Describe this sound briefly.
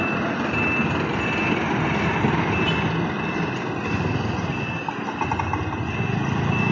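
Truck reversing alarm beeping: one short high beep repeating at a steady pace, over the engines of passing trucks, motorcycles and a car.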